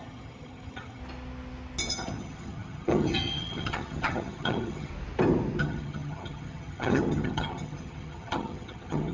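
Heavy metallic clanks, about half a dozen at irregular intervals of a second or so, each ringing briefly: a long steel bar striking the steel log carriage of a band sawmill. A steady hum stops about two seconds in.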